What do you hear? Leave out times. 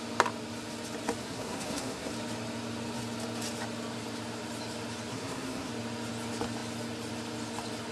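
A steady machine hum holding several fixed pitches.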